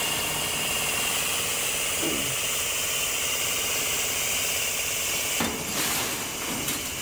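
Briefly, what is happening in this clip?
CNC plasma cutter's torch hissing steadily as it cuts 2 mm galvanized sheet.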